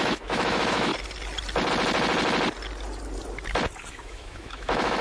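Several long bursts of rapid machine-gun fire, with a quieter lull in the middle broken by a couple of single shots.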